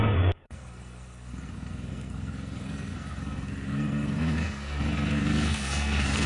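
Dirt bike engine running and revving, with pitch rising and falling as the rider works the throttle. After a brief break about half a second in, it starts faint and grows steadily louder as the bike comes closer.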